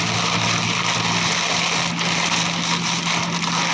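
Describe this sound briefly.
Large plastic poly mailer bag rustling and crinkling as it is handled and pulled open, with a continuous crackle.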